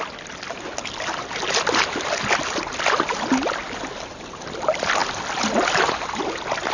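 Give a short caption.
Small lake waves lapping at the shore.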